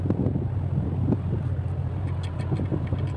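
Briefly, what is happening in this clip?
Steady low rumble of wind and ship noise on an open radar mast at sea, with a few light metallic clicks of a hand wrench working on the radar scanner's pedestal.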